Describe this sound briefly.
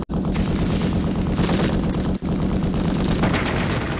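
Loud, harsh rapid-fire rattling, like automatic gunfire, edited into abrupt sections that cut off and restart. Some sections are brighter and some heavier in the low end.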